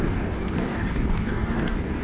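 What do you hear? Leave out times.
Wind buffeting the microphone of a camera mounted on a road bike ridden in a group, over a steady road rumble. Scattered light clicks and rattles come from the bike rolling over rough tarmac.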